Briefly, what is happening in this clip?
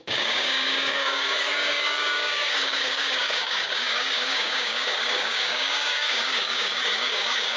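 Countertop blender puréeing chopped watermelon. A few clicks.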